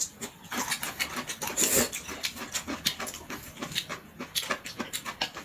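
Close-up eating sounds: noodles being slurped and chewed with wet, irregular mouth clicks and lip smacks.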